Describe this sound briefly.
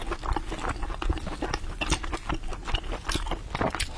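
Close-miked chewing and wet mouth smacks of someone eating soft, fatty braised pork belly in thick sauce, with many short sharp clicks coming irregularly throughout.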